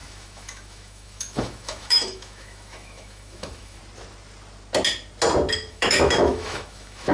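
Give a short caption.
Metal clinks and clanks of a steel spanner on the nuts as a chuck backing plate is tightened onto a lathe spindle.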